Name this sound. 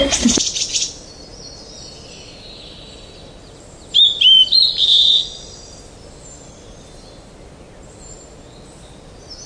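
bird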